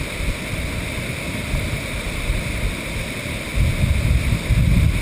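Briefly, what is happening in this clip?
Waterfall rushing steadily, a constant roar of falling water.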